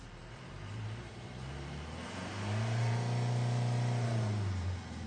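Toyota Dyna truck's diesel engine, heard from the cab, revved from idle: a short blip about a second in, then a climb to nearly 4,000 rpm that is held for about two seconds before it drops back toward idle near the end.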